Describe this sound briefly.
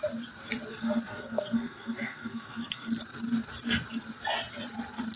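Cricket chirping.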